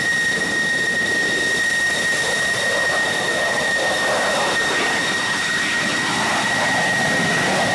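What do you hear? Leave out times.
Navy fighter jets, F-14 Tomcats among them, taxiing past at low power: a loud, steady high-pitched turbine whine over a deeper rumble.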